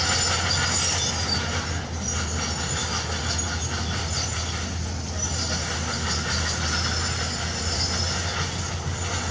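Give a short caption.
Heavy diesel engines of an excavator and dump truck running steadily.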